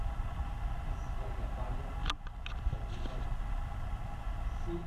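Steady low rumble and hum of room background noise, with a single sharp click about two seconds in.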